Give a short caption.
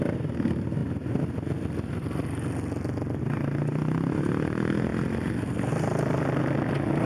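A group of dirt bike engines, with quads among them, running and revving as the machines ride past close by one after another.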